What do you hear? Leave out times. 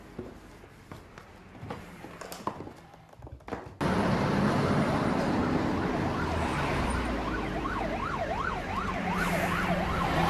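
A police siren wailing, its pitch swinging up and down quickly, over a steady rushing noise. A louder hiss follows.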